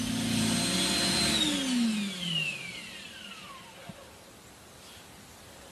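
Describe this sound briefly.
A 2 kW YT6601 electric snow blower's motor and impeller run with a high steady whine.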